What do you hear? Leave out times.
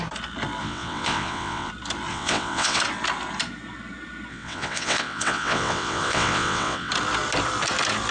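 Videocassette recorder mechanism running: irregular sharp clicks over a steady low hum.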